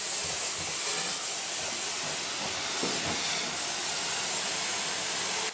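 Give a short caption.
Electrolux canister vacuum cleaner running with a steady rushing hiss as its nozzle is drawn over a cat's fur.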